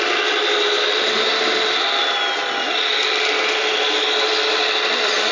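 Hydraulic pump of a Wedico 1:14.5 scale RC CAT 345D LME excavator running with a steady electric whine, its pitch sliding down and back up as the arm and bucket move.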